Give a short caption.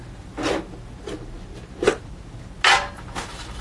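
Short rustling and knocking handling sounds from a tin box of folded paper draw slips being picked up and opened.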